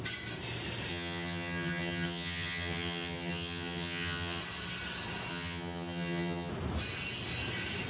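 Loaded coal hoppers rolling slowly through a turnout, their steel wheel flanges squealing in several high, steady tones over the low rumble of wheels on rail. The squeal fades and returns a few times.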